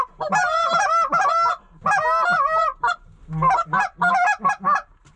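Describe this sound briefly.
Goose calls blown by hunters to work incoming lesser Canada and cackling geese: a string of short, quick clucks and honks.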